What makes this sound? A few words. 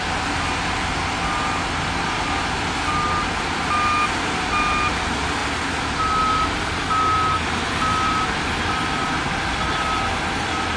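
reversing alarm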